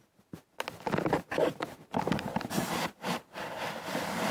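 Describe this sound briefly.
A cat jostling the cat cam and brushing against it: irregular knocks and scrapes on the camera.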